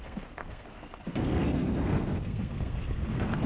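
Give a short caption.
Wind buffeting an action camera's microphone while cycling, with road rumble from the bike.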